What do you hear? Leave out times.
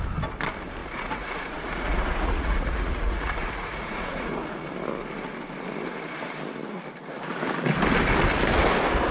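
Skis sliding and scraping over groomed snow on a downhill run, with wind buffeting the camera's microphone.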